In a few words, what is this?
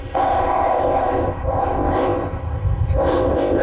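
train horn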